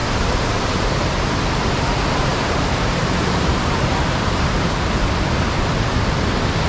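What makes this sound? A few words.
ocean surf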